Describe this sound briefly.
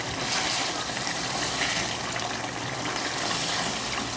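Eggplant curry in a yogurt masala sizzling and bubbling faintly in a pan while a spatula stirs it: a soft, steady hiss.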